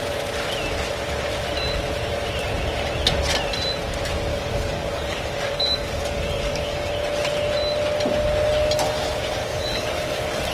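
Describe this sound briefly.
Chicken quarters sizzling as they are laid on the hot grates of a Masterbuilt Gravity Series 560 charcoal smoker, over the steady hum of its fan.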